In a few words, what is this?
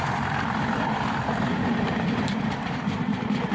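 diesel locomotive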